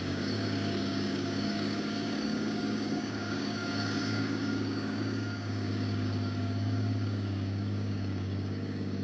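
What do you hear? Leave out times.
Heavy vehicle engine running steadily, with a strong low engine note and a high whine above it.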